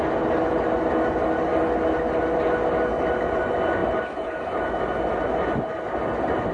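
Norfolk Southern EMD SD70ACe diesel-electric locomotive idling while tied down: a steady hum with several held tones, dipping briefly about four seconds in.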